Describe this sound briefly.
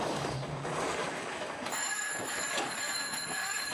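Sheet winch on a sailing trimaran being worked during a tack: a rasping run of winch-and-line noise.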